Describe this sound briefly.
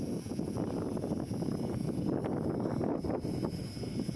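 Radio-controlled model helicopter flying: a steady rotor and engine noise with a high, steady whine above it.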